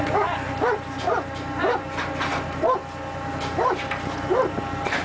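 Steady drone of a fishing vessel's engine, with a quick run of short rising-and-falling calls, about two a second, over it.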